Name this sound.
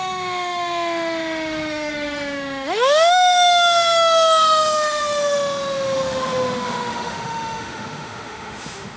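siren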